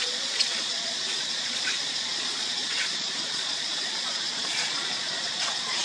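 Steady, high-pitched outdoor background hiss with a few faint ticks and rustles scattered through it.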